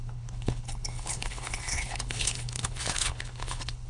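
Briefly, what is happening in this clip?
Small clear plastic packet of jewellery eye pins crinkling as it is handled, in irregular short crackles.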